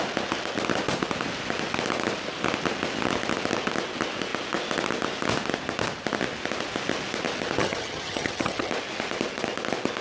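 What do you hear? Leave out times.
Aerial fireworks display: a dense, nearly continuous barrage of bangs and crackling from bursting shells.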